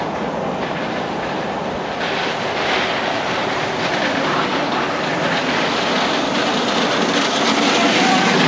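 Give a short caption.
Small hard wheels of an electric XL Crazy Cart rolling and sliding on rough asphalt as it is driven and drifted.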